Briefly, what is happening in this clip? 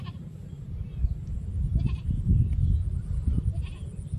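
A farm animal calling a few times, with short pitched calls, over a low wind rumble on the microphone.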